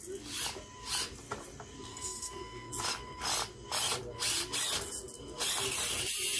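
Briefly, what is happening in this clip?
Small electric motor of an SCX24 1/24-scale RC crawler whining in short bursts of throttle as its tyres scrabble and scrape on stone slabs.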